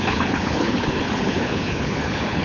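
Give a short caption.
Freight train cars rolling past, a steady, unbroken noise of steel wheels running on the rails.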